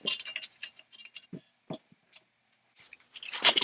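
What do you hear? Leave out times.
Loose saw chain links clinking and rattling, and small metal parts clicking against the steel bar and sprocket, as a Strunk electric chainsaw's chain, plate and side cover are fitted by hand.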